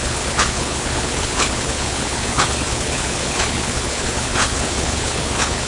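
A clock ticking faintly and evenly, one tick each second, over quiet room hiss.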